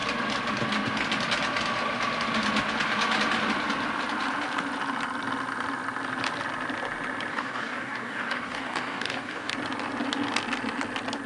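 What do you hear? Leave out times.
OO gauge model trains running on the layout: a dense stream of small clicks as the wheels cross rail joints and points, over a steady motor hum.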